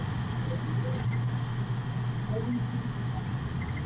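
Low steady hum of room tone, with a few faint, brief high squeaks.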